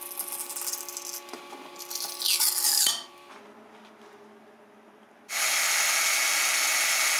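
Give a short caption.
Cordless drill drilling into the metal apron of a lathe.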